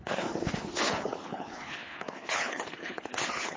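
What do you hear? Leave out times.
Chinese QBZ-191 assault rifles firing 5.8 mm rounds: an irregular string of sharp shots, some single and some in quick runs, each ringing out briefly.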